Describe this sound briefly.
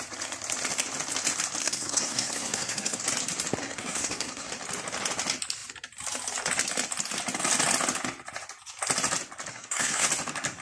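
A plastic bag of flour crinkling and rustling steadily as it is shaken and emptied into a plastic canister.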